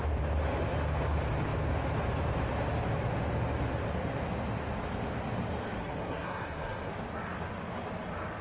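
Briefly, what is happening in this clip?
A train passing on the line.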